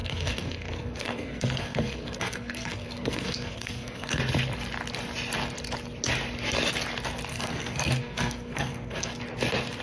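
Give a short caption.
Close-up chewing of crunchy Cap'n Crunch cereal, many short crisp crunches and crackles one after another, over a faint steady hum.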